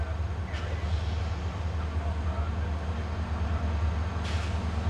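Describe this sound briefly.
CSX freight train's diesel locomotives approaching and passing close.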